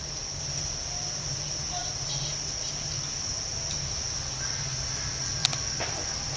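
Steady high-pitched insect drone, with a low hum underneath and a single sharp click about five and a half seconds in.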